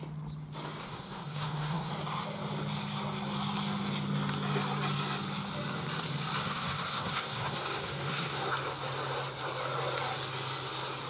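Pressure washer spraying water onto the underside of a riding mower's deck, blasting off caked grass and dirt. The hiss of the spray comes with a steady low hum underneath; it starts about half a second in and cuts off just before the end.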